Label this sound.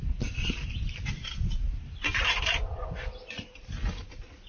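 spatula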